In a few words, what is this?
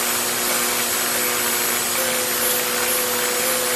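facial device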